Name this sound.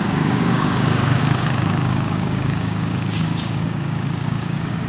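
vehicle engine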